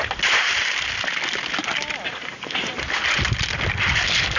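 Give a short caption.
Heaps of cockle shells clattering as they are handled and sorted by hand, a dense, continuous run of small clicks and rattles.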